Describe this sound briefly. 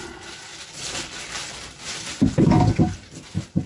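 Water running from a kitchen tap into a sink while potatoes are washed and handled, with rustling and several knocks and thumps.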